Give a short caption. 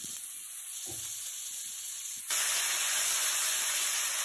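Strips of pumpkin peel and potato sizzling in a hot iron kadhai.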